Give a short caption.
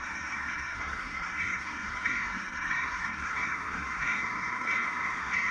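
Diesel freight locomotive sounds: a steady engine drone.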